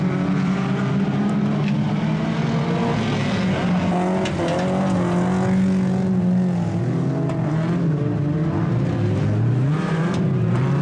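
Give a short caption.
Several modified stock cars of up to 1800 cc racing together, their engines revving up and down and overlapping as the cars accelerate and lift off.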